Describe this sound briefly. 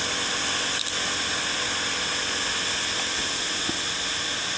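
Steady, high insect chorus droning without a break.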